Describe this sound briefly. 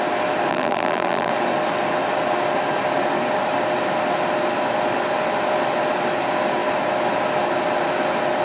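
Steady whir of a water-cooled PC's cooling: two San Ace 3,000 rpm radiator fans and a D5 pump running, with a steady humming tone through the whir.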